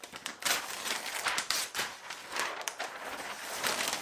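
A large sheet of flip-chart paper being lifted and turned over, rustling and crackling with many quick scratchy strokes.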